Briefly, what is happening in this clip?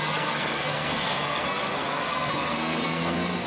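Steady engine rumble over a constant outdoor noise, with the engine's low tone shifting in pitch a few times.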